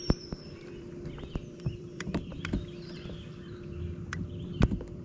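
Scattered sharp clicks and knocks from fishing tackle being handled on a bass boat, the loudest about a third of a second in and again near the end, over a steady low hum. Birds chirp faintly in the background, and a short falling whistle sounds right at the start.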